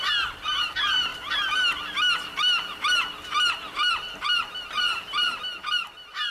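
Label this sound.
gull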